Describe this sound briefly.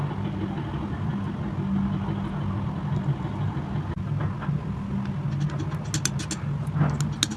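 Palette knife working thick wet acrylic paint on a flat surface.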